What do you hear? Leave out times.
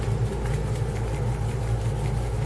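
Green beans and zucchini sizzling in a frying pan, a faint crackle over a steady low hum.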